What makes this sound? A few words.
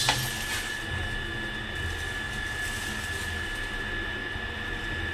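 pouring grain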